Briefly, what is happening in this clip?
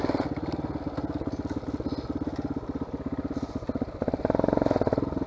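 Motorcycle engine running under way on a dirt trail, repeatedly revving up and easing off.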